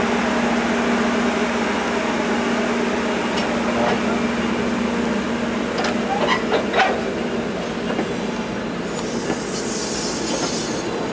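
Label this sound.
train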